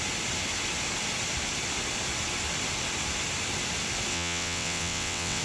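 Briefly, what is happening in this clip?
Stock cooler fan of a Sapphire ATI HD 3850 AGP graphics card running flat out in a PC: a steady, loud rush of air with no change in pitch. This stock cooler is the one its owner calls ridiculously loud.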